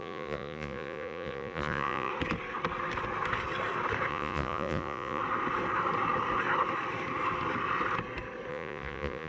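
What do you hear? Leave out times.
Scratch-built G scale model tram running along garden railway track, heard from on board: its small motor and gears whine steadily over a fast clicking and rattling of wheels on the rails.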